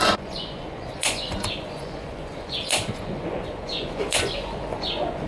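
A brief scrape, then three sharp metallic clicks about a second and a half apart as a kitchen knife knocks against a stainless steel colander while tomatoes are cored. Small birds chirp in the background with short falling calls.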